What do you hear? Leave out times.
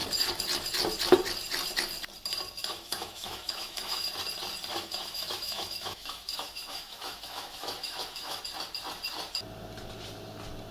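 Gram-flour batter being mixed by hand in a ceramic bowl.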